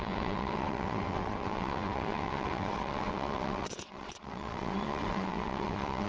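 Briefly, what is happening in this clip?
Loud interior running noise of a Tokyu 8500 series electric train, set 8531F: its Hitachi and Toyo traction motors hum steadily at speed over the rumble of wheels on track.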